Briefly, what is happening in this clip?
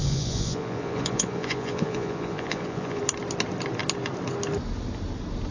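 Metal spoon clinking and scraping against a ceramic bowl as rice and toppings are mixed.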